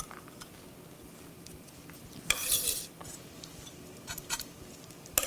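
A chef's knife scraping chopped green onion off its blade into a small bowl, with light clinks of metal on the bowl and two short scrapes, one about two seconds in and one near the end.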